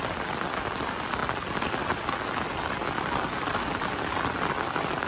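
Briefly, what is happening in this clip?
Steady rain pattering on a fabric umbrella held overhead: a dense, even patter of drops that neither builds nor fades.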